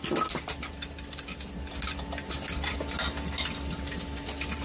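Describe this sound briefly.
Twin-shaft shredder running with a steady motor hum, its hook-shaped steel cutters cracking and snapping hard plastic from a yellow plastic toy in rapid, irregular clicks.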